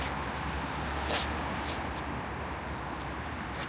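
Outdoor street ambience: a steady wash of road traffic noise with a low rumble, broken by a few short clicks, the sharpest about one and a half seconds in.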